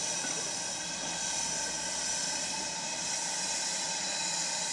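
Steady engine drone with some hiss from locomotives at a station: a preserved diesel locomotive running at idle alongside steam locomotive 46443 as it moves slowly.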